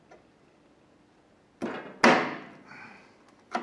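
A pointed tool punching holes through the rim of a metal paint can: three sharp snaps, two close together about two seconds in, the second the loudest with a short ringing tail, and a third near the end.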